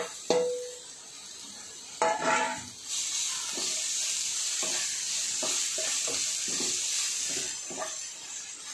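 Sliced onions, green chilli, garlic and ginger sizzling in hot oil in a non-stick frying pan, stirred with a wooden spatula that scrapes and taps the pan bottom again and again. The sizzle grows louder about three seconds in.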